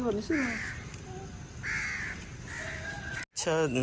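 A crow cawing three times in short, harsh calls, about a second apart. A voice is heard briefly near the start and again near the end.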